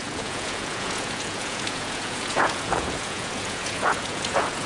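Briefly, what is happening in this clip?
Steady rain falling.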